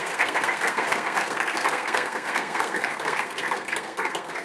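Audience applauding at the end of a talk, a dense patter of many hands clapping that dies away near the end.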